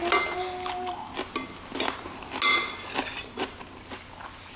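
A metal spoon clinking against tableware: a few light clicks, with one clear ringing clink about two and a half seconds in. A short hummed note sounds in the first second.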